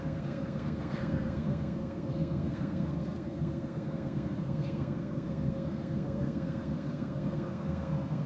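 Steady low rumble with a constant mid-pitched hum from the ventilation of a large sports hall, unchanging throughout.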